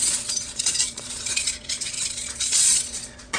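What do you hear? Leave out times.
Silverplated silverware clinking and jingling as a pile of it is spread out by hand among other metal pieces: a busy run of metal clinks.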